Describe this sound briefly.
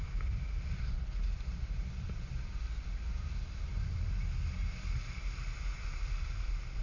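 Steady low wind rumble on a handheld action camera's microphone, with a faint even hiss of skis sliding over packed snow.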